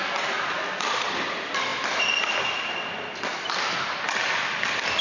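Badminton hall sounds: scattered thuds and taps of rackets striking shuttlecocks on the courts, with a few short squeaks of shoes on the wooden floor.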